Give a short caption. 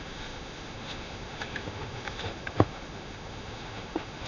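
Small waves washing and lapping against breakwall rocks, with a few light clicks and knocks.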